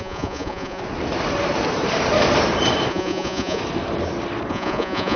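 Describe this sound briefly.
Drama sound-design ambience from the overhead channels.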